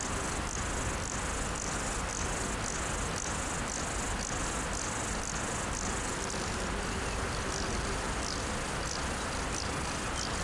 Au bord de la route du Nant Fourchu dans un pré près du Chéran. criquets mélodieux quelques oiseaux .
France métropolitaine, France, 30 June, 17:30